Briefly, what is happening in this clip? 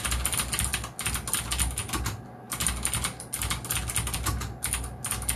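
Fast typing on a Geekstar × Deck Hassium Pro 108 mechanical keyboard with blue (Cherry MX-style clicky) switches.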